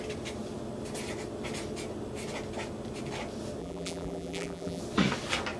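Pen writing on a sheet of paper, a run of short, irregular scratching strokes. Near the end the sheet is picked up with a louder rustle.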